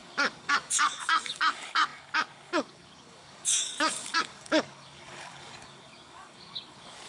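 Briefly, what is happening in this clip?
Egyptian geese calling.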